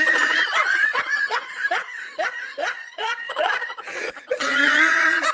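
Laughter: a quick run of short 'ha' bursts, about three a second.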